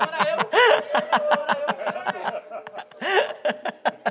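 People laughing in quick bursts of chuckles, with a steady tone held underneath.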